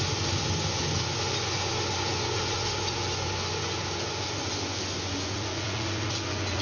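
Heavy machinery running steadily at a scrap shredder's container-loading conveyor: a constant low engine-like hum under a dense rushing noise, without a break.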